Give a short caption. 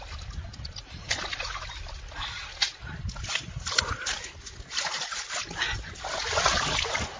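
Shallow river water splashing and trickling as a large caught fish is handled in it.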